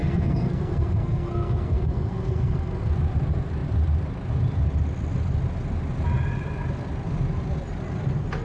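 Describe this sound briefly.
Wind buffeting the microphone with rolling road rumble during a bicycle ride, uneven and gusty.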